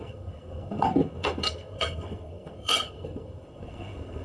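Cut banana pieces tipped from a bowl into a blender jar: a handful of knocks and clinks of the pieces and bowl against the jar, bunched between about one and two seconds in, with one louder knock near three seconds.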